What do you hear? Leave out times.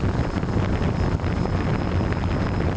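DJI Phantom quadcopter's motors and propellers running in flight, a loud steady buzz heard through its onboard camera, with wind buffeting the microphone.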